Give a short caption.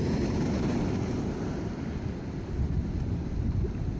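Sea waves washing, with wind rumbling on the microphone.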